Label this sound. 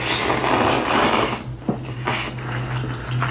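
eating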